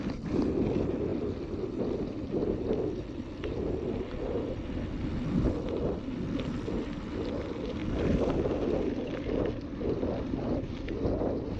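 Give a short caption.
Wind buffeting the microphone over the rumble of a mountain bike's tyres rolling along a dirt road.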